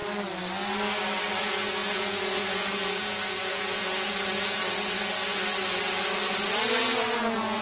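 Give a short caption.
DJI Mavic Pro quadcopter flying close by, its four motors and propellers giving a steady, many-toned buzzing whine.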